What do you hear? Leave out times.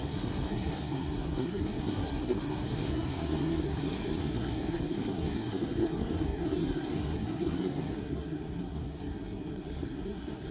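Boeing 747's four jet engines running at taxi power.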